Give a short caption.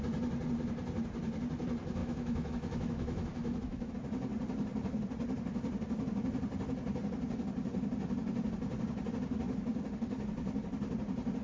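Metre-gauge steam locomotive running steadily at speed, heard from just behind the engine: an even, unbroken mix of exhaust beats, running gear and wheels on the rails.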